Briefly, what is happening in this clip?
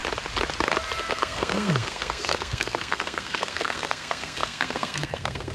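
Steady rain falling, a dense patter of many drops.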